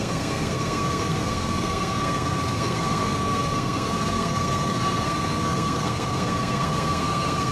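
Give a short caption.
Boeing 777-200 cabin noise with the jet engines running: a loud, steady rush with a steady high whine from the engines.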